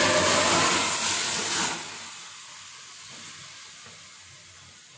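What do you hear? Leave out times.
Yogurt-marinated chicken poured into a hot karahi.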